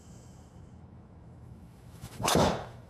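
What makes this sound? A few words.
golf drive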